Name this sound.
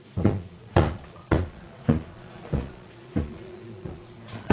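footsteps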